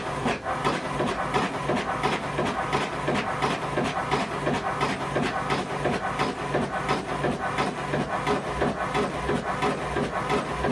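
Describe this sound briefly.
HP DeskJet Plus 4120 inkjet printer printing a page.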